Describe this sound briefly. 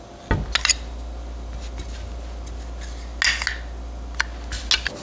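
Handheld Shimomura garlic slicer in use: quick rasping strokes of food across its blade, in several short bursts.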